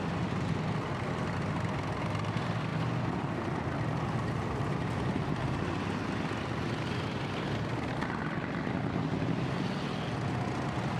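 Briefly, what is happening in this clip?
A column of tracked armoured vehicles driving slowly past close by, their diesel engines running and their tracks rolling on the asphalt in a loud, steady, continuous noise.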